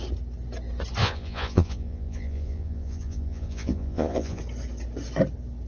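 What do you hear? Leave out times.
Small plastic turtle tank being handled.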